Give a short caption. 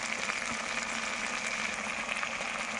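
Hot oil sizzling steadily in a metal kadai, frying onion, garlic and spice paste as turmeric powder and salt go in.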